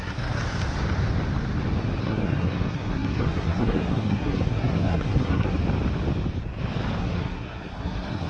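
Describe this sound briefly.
Heavy wind rumbling on the microphone as a skier descends a groomed trail.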